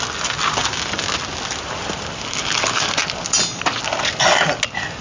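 Footsteps scuffing on gritty concrete, with scattered clicks and scrapes that grow louder in the second half.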